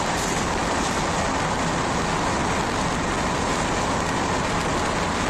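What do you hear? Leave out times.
Express passenger train running at speed, heard from on board: a loud, steady rushing noise of wheels on rail and air, unbroken throughout.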